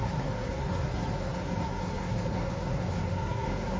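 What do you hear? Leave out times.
Motorboat engine running steadily under way, with a steady whine over a low rumble.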